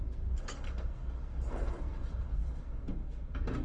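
Hand tools clattering and knocking as they are taken from a tool cart drawer and handled, over a steady low hum.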